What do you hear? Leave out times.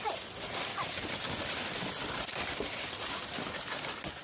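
Dry palm-leaf thatch rustling and crackling as it is handled and laid on a bamboo frame, with scattered sharp crackles and snaps.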